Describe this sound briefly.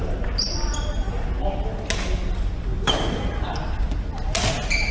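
Badminton rally: rackets striking a shuttlecock again and again at irregular intervals, sharp hits ringing in a large hall, with footsteps on the wooden court and voices from around the hall.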